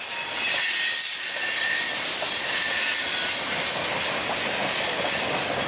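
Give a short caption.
A freight train's cars, including tank cars, rolling past on the rails.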